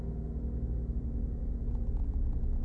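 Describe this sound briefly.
A low, steady rumble that grows slightly louder.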